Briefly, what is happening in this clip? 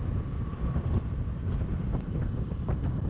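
Wind buffeting the microphone over the steady low rumble of a motorcycle riding along a paved street, with a few small knocks from bumps in the road.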